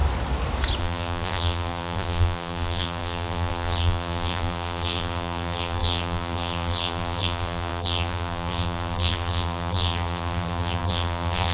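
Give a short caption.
Small birds chirping in woodland.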